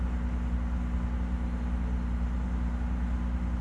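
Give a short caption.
Heavy-equipment diesel engine idling steadily with a low, even hum.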